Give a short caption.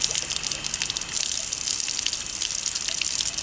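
Water jetting from a garden hose through a small handheld water turbine, a loud steady hiss of spray.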